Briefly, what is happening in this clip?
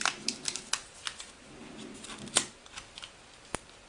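A small white plastic iPhone dock handled in the hands.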